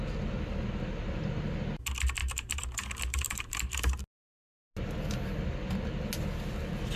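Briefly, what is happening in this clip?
Foil-and-plastic snack pouches crinkling and rustling as they are handled, with two louder spells of crackling.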